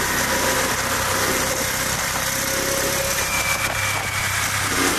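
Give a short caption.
Busy street traffic: motor scooters and cars idling and driving past, a steady mix of engine noise.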